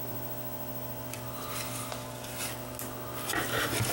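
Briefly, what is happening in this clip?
Steady electrical mains hum.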